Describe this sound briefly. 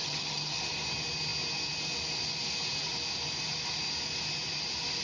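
Turbofan engines of a twin-engine jet airliner running at taxi idle as the aircraft rolls slowly in to park: a steady whine made of several high, unchanging tones over a rushing hiss.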